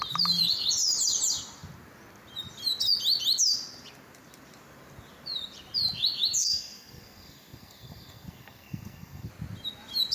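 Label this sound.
songbird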